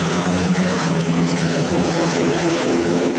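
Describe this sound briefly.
Four speedway motorcycles racing around the oval, their 500 cc single-cylinder engines droning and rising and falling in pitch through the bends.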